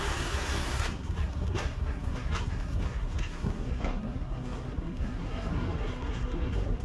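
Engine of heavy scrapyard equipment running steadily with a low hum. A loud hiss cuts off about half a second in, and a few sharp metallic knocks sound later.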